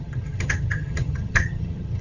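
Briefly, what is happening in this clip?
Dirt bike front fork compression damping adjuster (clicker) being turned with a screwdriver.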